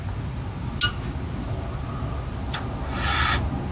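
A cigarette lighter clicks sharply once about a second in while a cigarette is being lit. Near the end comes a short, soft breathy hiss as cigarette smoke is exhaled.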